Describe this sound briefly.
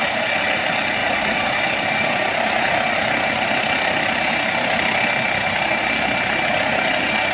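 MD 902 Explorer helicopter with its turboshaft engines running at ground idle: a steady whine with high steady tones over a broad rush.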